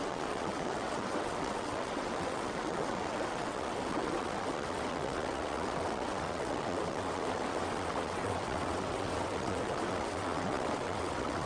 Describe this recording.
Cicadas sound, Traffic Sound, Stream, Very hot weather, Zoom H2n MS+ XY